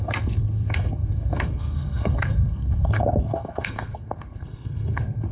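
Footsteps at a walking pace: a sharp click about every two-thirds of a second, over a low steady rumble.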